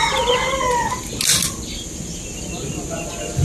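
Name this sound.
rooster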